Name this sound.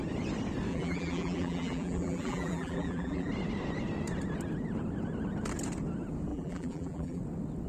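wind noise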